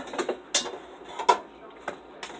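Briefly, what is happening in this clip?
Air fryer basket and kitchen utensils being handled: a run of about a dozen sharp clicks and clattering knocks.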